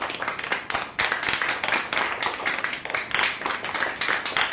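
A group of children clapping their hands, many quick claps overlapping one another.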